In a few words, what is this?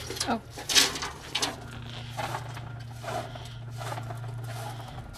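broom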